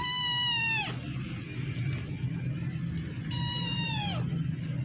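Kitten meowing twice: two high, drawn-out calls about a second long, each dropping in pitch at the end, the second about three seconds after the first, over a steady low hum.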